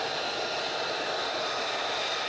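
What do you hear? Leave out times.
F-35A Lightning II's Pratt & Whitney F135 turbofan running at taxi power: a steady jet noise with a high whine that holds its pitch.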